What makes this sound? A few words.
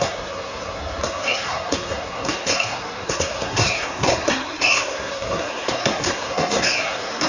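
popcorn popper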